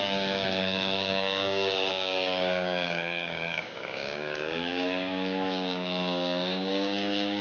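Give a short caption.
The 100cc two-stroke gasoline engine and propeller of a large-scale radio-controlled Yak 55 aerobatic model in flight, its note rising and falling with throttle changes and passes.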